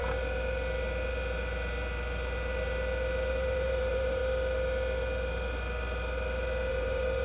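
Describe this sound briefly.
Single-platter IBM WDA-L42 40MB hard drive spinning with a steady whine over a low hum.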